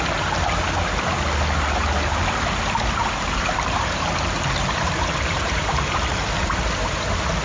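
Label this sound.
stream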